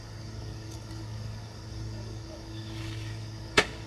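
A single sharp knock near the end, something set down on the camper's fold-out shelf, over a quiet steady low hum and a faint steady high tone.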